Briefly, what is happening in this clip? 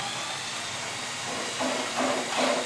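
Small electric drive motor of an observatory dome's shutter relay running, a hissing whir over a steady low hum, as the relay switches come up onto their stops.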